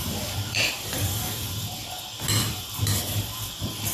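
Metal spoon stirring spiced, washed rice in a glass bowl, with a few light clinks of the spoon against the glass.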